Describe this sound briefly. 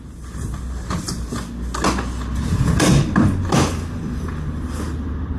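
Scattered plastic-and-metal clicks and knocks from a Camarelo Baleo Shine pram being handled, its carrycot and hood fittings clicking and bumping as they are moved.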